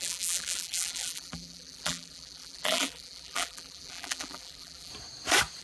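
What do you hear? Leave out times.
A saw rasping through a green bamboo pole in quick strokes.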